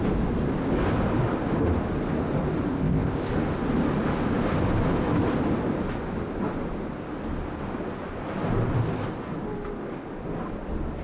Latvia, Ventspils, on a pier's stones
close listening on Ventspils pier's stones